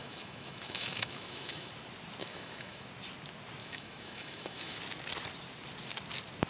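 Fibrous tulip tree bark being pulled apart by hand on a dead branch: faint rustling and tearing of the stringy strands, with a louder tear about a second in and a few sharp clicks near the end.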